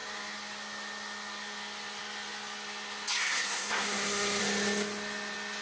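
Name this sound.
wood lathe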